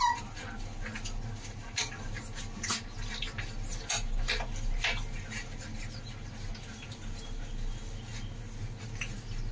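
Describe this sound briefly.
Doberman Pinscher puppies whimpering in short, scattered squeaks while nursing.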